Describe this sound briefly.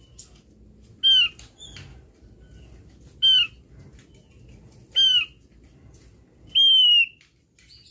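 Javan grey-throated white-eye (opior jawa) singing: fast runs of short, arched whistled notes, two long runs.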